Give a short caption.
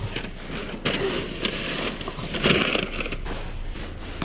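Thin plastic trash bags crinkling and rustling in irregular bursts as gloved hands dig through them, over a low steady hum.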